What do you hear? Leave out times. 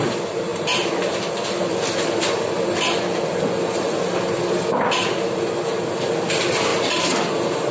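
Clatter of dishes and clear plastic food containers being handled and set down on a stainless-steel counter while food is laid out.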